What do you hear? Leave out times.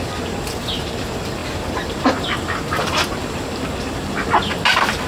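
Farmyard poultry clucking and calling in short, scattered notes.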